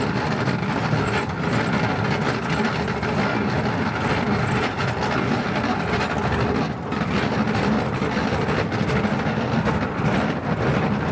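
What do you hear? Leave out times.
Narrow-gauge steam train on the move, heard from the carriage behind the locomotive: a steady rumble and rattle of wheels on the rails with scattered clacks.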